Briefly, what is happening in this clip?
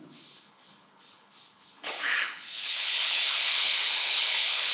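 Compressed-air hiss from a pneumatic vacuum gripper.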